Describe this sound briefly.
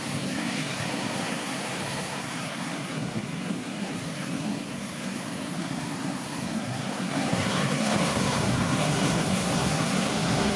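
Large storm-swell waves breaking hard close to shore and washing up the beach: a steady, loud rush of surf.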